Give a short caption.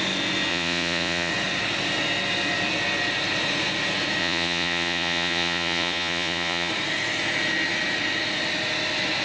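Electric stone-cutting bridge saw with a water-cooled circular blade running steadily.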